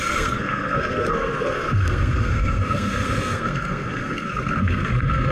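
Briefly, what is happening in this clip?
Scuba regulator breathing heard underwater.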